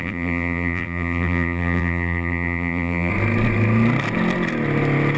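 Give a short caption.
Honda CRF1000L Africa Twin's parallel-twin engine running under way.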